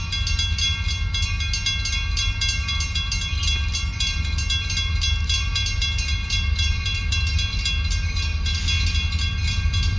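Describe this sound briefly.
Two EMD SD40-2 diesel locomotives heading a freight train approach, their deep engine rumble growing steadily louder.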